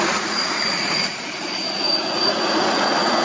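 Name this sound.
truck engine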